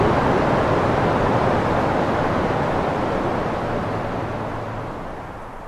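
Steady rushing noise of an aircraft in flight, with a faint low hum beneath it, slowly fading over the last couple of seconds.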